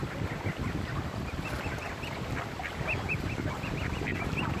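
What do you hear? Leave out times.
Waterfowl calling at close range, from mute swans with their cygnets and mallard ducks.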